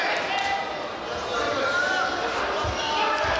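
Overlapping shouts from coaches and spectators in a large sports hall, with two dull thumps about two and a half seconds in, a little over half a second apart, as the taekwondo fighters close in on each other.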